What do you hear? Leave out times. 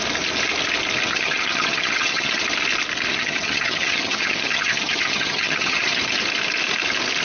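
Chicken deep-frying in hot oil in an aluminium mess tin over a gas stove, with the flame turned up: a dense, crackling sizzle.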